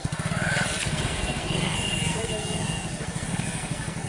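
Hero Splendor motorcycle's single-cylinder four-stroke engine idling steadily with an even, rapid beat while the bike stands still.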